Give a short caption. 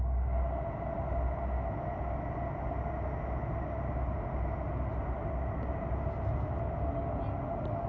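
Cabin noise of a CR400AF-A Fuxing high-speed train running at speed.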